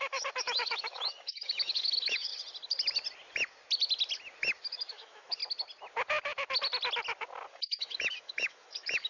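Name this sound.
whistling duck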